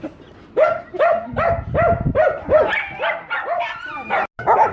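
Several dogs barking, a quick run of short, high barks about two a second.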